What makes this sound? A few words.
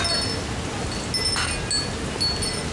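chimes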